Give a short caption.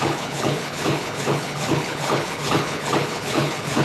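1986 Teepack Constanta F4 double-chamber tea bag machine running at production speed.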